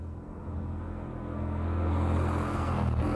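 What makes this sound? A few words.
motorcycle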